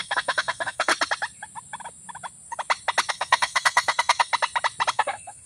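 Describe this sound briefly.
Watercock calling.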